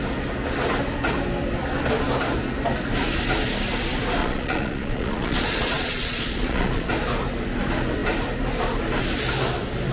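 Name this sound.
factory machinery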